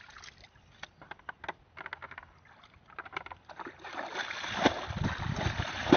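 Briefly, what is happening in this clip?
Water being bailed from a shallow muddy pond with a plastic basin.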